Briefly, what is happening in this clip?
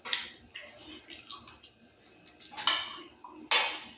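A metal spoon clinking and scraping against a glass plate as food is scooped up, with chewing between. The clinks are irregular and sharp, and a few of them are much louder.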